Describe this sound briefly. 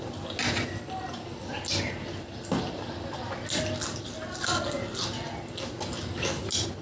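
Close-up wet eating sounds of rice and curry eaten by hand: chewing and lip smacks.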